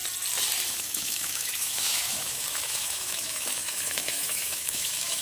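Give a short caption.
Whole fish sizzling and spattering in hot oil in an open metal pan, with scrapes and taps of a metal spatula as the fish are turned and lifted out.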